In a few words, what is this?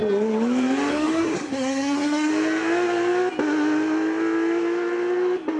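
race car engine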